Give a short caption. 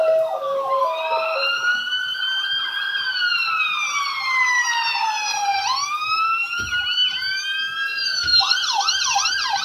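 Emergency vehicle sirens.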